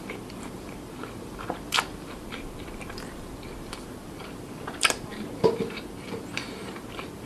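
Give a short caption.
Close-miked chewing of tender lamb shank meat.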